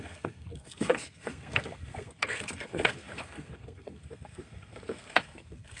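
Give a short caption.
A monofilament fishing net and its float line being hauled by hand into a small boat: irregular clicks, knocks and rustles as the mesh and floats drop onto the pile and against the hull.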